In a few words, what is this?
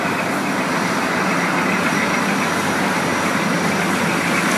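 ship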